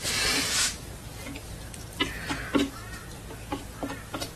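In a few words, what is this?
palette knife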